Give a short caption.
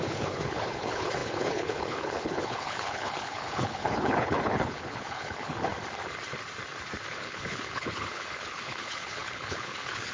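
Passenger train running on the rails.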